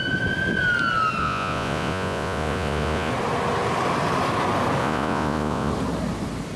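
Scania P280 fire engine's siren on a slow wail, holding, then falling away and cutting off about two seconds in. The fire engine's running and road noise carries on afterwards and fades near the end as it pulls away.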